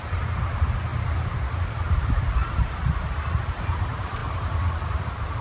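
Outdoor ambience: a low, uneven rumble on the microphone, with a high, steady insect trill running throughout. The snake swallowing the frog makes no audible sound.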